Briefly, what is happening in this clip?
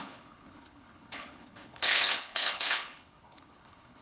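Socket wrench working bolts loose on an engine: scattered short ratchet clicks and metal tool clinks.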